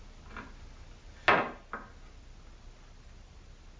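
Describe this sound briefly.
A few light knocks of objects being set down and handled on a wooden board during marking out.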